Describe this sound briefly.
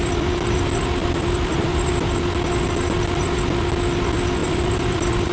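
Spray booth ventilation fans running: a steady rush of air with a constant hum.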